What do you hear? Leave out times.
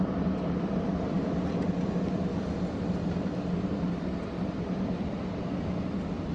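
Contouring blower dryer of a Wesumat rollover car wash running as the gantry passes over the car, heard from inside the cabin.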